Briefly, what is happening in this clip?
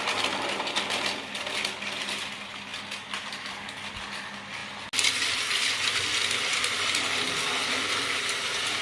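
Battery-powered Tomy toy trains running on plastic track: a steady small-motor whir with fine rattling clicks from the wheels and coaches.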